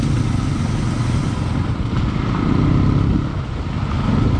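Bajaj Pulsar NS200's single-cylinder engine running steadily while riding, with wind rushing over the helmet-mounted microphone.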